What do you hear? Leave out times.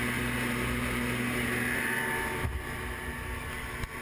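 Twin Yamaha 150 HPDI two-stroke V6 outboards running steadily at speed, with water rushing in the wake close behind them.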